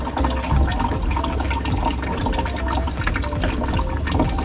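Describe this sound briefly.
Coolant pouring and trickling out of a disconnected radiator hose into a drain pan, a steady splashing of liquid with a few sharp clicks and knocks from the work.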